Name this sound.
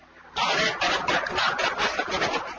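speech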